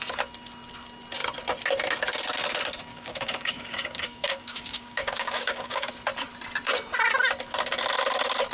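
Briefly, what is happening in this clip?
Hand-tool work at a wooden workbench: irregular clicks, knocks and short scrapes as screws, tools and bar clamps are picked up, set down and worked.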